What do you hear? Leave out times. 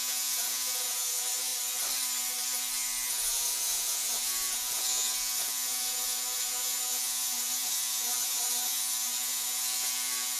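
DeWalt 20V Max cordless angle grinder with a wire cup brush running against aluminum trim. A steady motor whine sits under a loud hiss of wire scrubbing metal as the oxidized surface is brushed to a bright satin finish.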